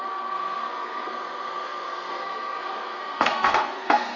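Puffed cake machine running with a steady whine, then several sharp clacks in quick succession about three seconds in.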